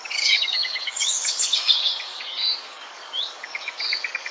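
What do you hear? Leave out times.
Several small birds chirping and singing, with rapid trills and quick rising and falling whistles that keep overlapping.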